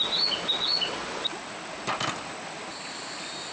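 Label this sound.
bird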